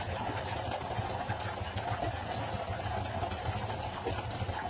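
Fishing boat's engine running steadily, a continuous low drone.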